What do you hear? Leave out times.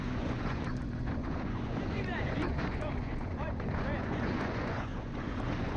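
ATV (four-wheeler) engine running as it is ridden, its pitch shifting with the throttle.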